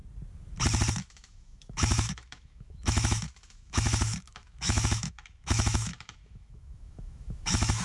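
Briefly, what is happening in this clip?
King Arms Black Rain Ordnance airsoft electric gun (AEG) firing on full auto, powered by a 7.4 V LiPo battery.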